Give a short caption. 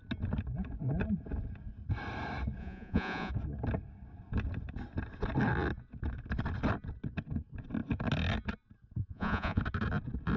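Handling noise: the diver's suit, gloves and gear rubbing and scraping against the body-worn camera in irregular bursts as he shifts about and handles his equipment.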